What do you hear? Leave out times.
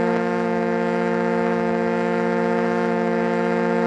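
A foghorn blowing one long, unbroken blast that holds the same pitch and loudness throughout.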